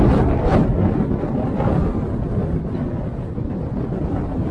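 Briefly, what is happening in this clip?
Car being driven: low rumble of the road and engine with wind buffeting the microphone, rising and falling unevenly.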